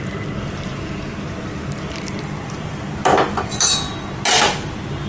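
Barley water poured through a stainless-steel mesh strainer, then three sharp, ringing clinks of steel kitchen utensils knocking together a little past halfway.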